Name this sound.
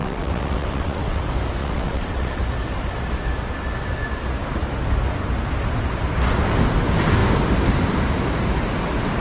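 ocean waves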